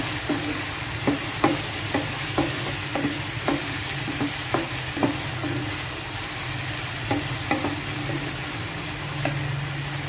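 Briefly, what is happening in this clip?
Corn kernels sizzling in oil in a frying pan with a steady hiss.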